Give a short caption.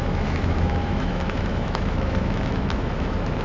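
Steady low rumble of a large container ship under way.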